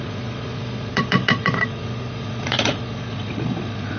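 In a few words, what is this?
kitchenware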